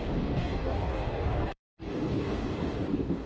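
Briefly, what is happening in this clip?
Passenger train running along the track, heard from an open coach doorway: steady noise of wheels on rail.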